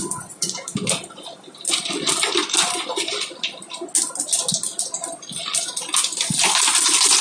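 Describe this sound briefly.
Hot oil sizzling in a kadhai as dried kurdai crisps fry.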